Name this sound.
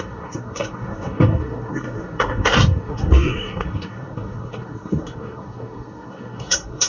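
cordless drill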